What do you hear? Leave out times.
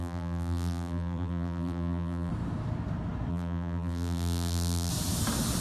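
NJ Transit multilevel push-pull train arriving with its ALP-45DP locomotive pushing at the rear.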